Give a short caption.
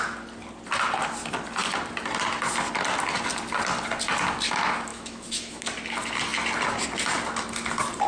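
Hard plastic dog treat-puzzle toys clattering on a hardwood floor as two bull terriers nose and paw at the lids and sliding pieces: irregular clicks, knocks and rattles throughout.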